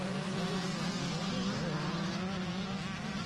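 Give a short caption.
A pack of youth dirt bikes accelerating together at a mass race start, many engines revving at once. One bike is close by.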